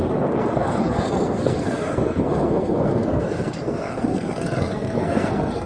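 Motocross bike engines running and revving on and off the throttle as riders go round the track, mixed with rough wind noise on the microphone.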